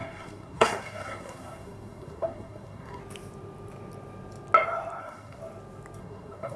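Metal serving spoon clinking against dishes a handful of times as stir-fried vegetables are spooned onto a ceramic plate, with the loudest knocks about half a second in and about four and a half seconds in.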